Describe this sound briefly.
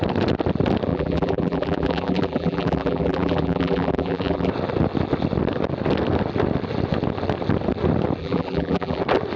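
Mountain bike's rear end heard from a camera mounted on the frame while riding fast over a rough dirt trail: the rear tyre rolling on dirt and gravel, with the chain and drivetrain rattling in constant small knocks over the bumps. Wind noise on the microphone runs underneath.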